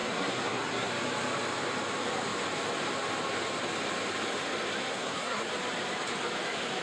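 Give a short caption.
Steady cabin noise inside a moving Volksbus 17-230 OD city bus: engine running and tyres on a rain-soaked road.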